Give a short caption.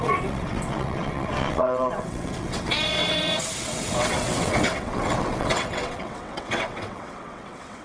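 Nissan Diesel U-UA440LSN city bus heard from inside: the diesel engine running under way, its pitch rising and falling several times as the bus pulls through its gears.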